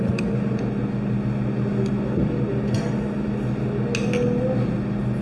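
A metal spoon clinking lightly on a small ceramic bowl and plate as sauce is spooned out, a few separate clinks and a thump near the end. All of it sits over a steady low hum.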